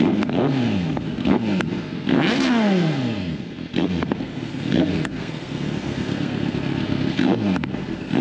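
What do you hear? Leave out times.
Kawasaki Z900's inline-four engine, breathing through an Akrapovic slip-on exhaust, revved at standstill. There are about a dozen quick throttle blips, each jumping up in pitch and falling back.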